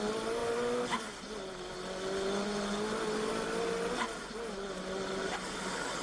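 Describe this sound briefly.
Supercharged engine of a Sylva Phoenix sprint car at full throttle, heard onboard.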